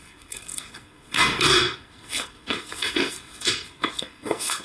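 Paper rustling and scissors snipping as a folded sheet of green paper is cut into a leaf shape. The loudest rustle, with a sharp click in it, comes about one and a half seconds in, followed by several shorter crisp ones.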